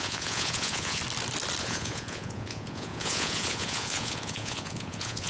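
Crinkly packaging being handled and unwrapped from a small incense cone burner, in two busier spells: the first second and again around the middle.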